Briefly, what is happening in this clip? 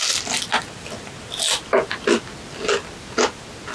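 Biting into a chocolate-filled pastry pie with a crunchy crust.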